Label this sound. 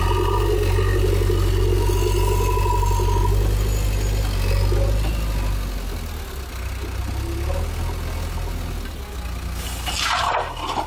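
backhoe loader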